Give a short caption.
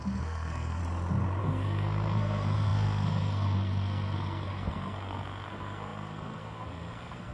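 Railcar running along the track.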